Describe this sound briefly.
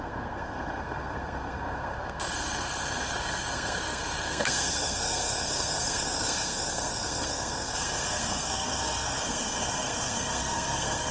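Small electric motor of a cardboard RC tow truck running steadily.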